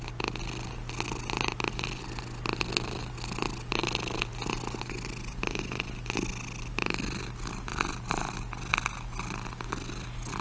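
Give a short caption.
Domestic cat purring steadily and close up, a continuous rumble.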